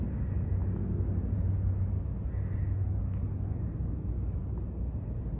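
A steady low rumble of outdoor background noise, with no distinct events standing out.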